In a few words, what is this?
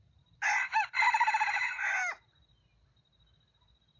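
rooster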